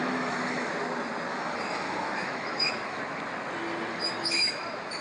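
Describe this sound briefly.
Vintage streetcars rolling along street track: a steady rumble of wheels and running gear.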